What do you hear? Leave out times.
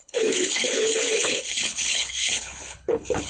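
A trowel and a flat wooden strip scraping, scooping and spreading damp cement mix across a wooden mould board, in irregular gritty scrapes with sharp knocks in between.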